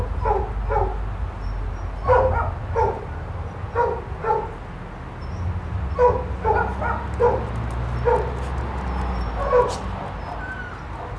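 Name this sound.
dog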